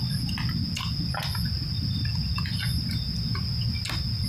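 Crickets trilling in one steady, unbroken high tone over a low rumble, with a few light clicks about one, one and a half, and four seconds in.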